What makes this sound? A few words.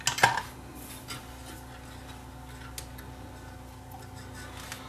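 hand tools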